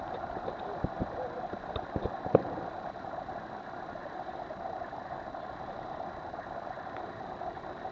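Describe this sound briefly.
Boat engine running steadily underway.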